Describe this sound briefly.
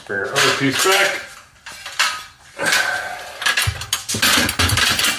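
Metal hardware clinking and rattling as bolts, nuts and washers are handled and fitted by hand through the steel hinge plates of an aluminium/steel folding loading ramp. The clinks come in bursts with short quiet pauses between them.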